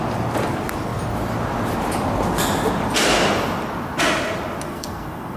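Two loud echoing bangs about a second apart, with a few light clicks before them, from footfalls on steel grating stairs in a large, reverberant metal structure.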